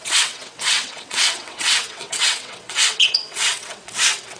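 Hand-held spray bottle squirting water onto a wet parrot in an even rhythm, about two hissing squirts a second. A short high chirp comes a little after three seconds in.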